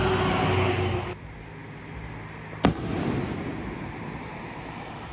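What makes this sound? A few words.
firework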